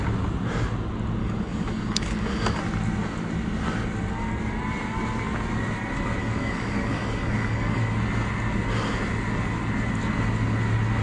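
Electric bike riding along a paved road: a steady thin motor whine over tyre and wind noise, with a second fainter whine that rises slowly in pitch from about three and a half seconds in.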